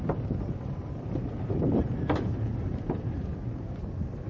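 Wind rushing over the microphone of a moving electric-unicycle rider, a steady low rumble, with a few sharp clicks, the loudest about two seconds in.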